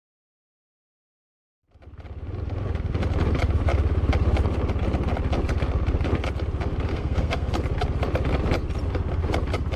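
Motorcycle engine running as the bike is ridden along a dirt track, with frequent short knocks over it. It fades in about one and a half seconds in, after silence.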